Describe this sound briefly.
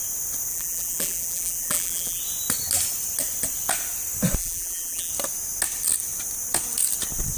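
A machete chopping and splitting thin sticks: irregular sharp cracks, some in quick pairs, over a steady high insect buzz.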